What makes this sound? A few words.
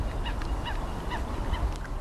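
goose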